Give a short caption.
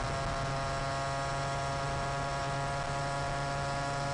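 Moped engine running steadily under way.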